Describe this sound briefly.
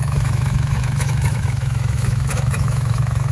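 ATV engine running steadily at low speed while towing a wrecked riding lawn mower, with a few brief crunches over it.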